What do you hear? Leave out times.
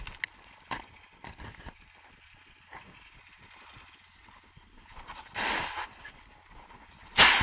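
Wind and handling noise on an action camera's microphone during a paraglider's landing in snow.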